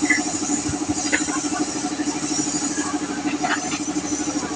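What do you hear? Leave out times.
Steady air hiss of a gravity-feed paint spray gun spraying, over a steady mechanical hum.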